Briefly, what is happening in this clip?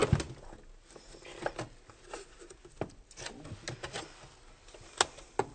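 Irregular plastic clicks and creaks as a screwdriver pries a BMW E39 headlight lens away from its glued housing.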